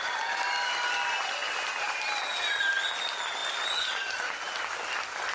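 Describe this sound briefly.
Applause from the audience and the children on stage, with several high voices holding drawn-out cheers over the clapping.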